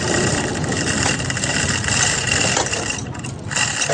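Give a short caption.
Busy mechanical clatter: many sharp clicks and metal knocks over a steady mechanical hum.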